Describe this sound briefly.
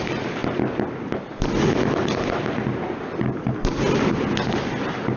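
Many fireworks going off at once: a dense, continuous barrage of bangs, pops and crackle.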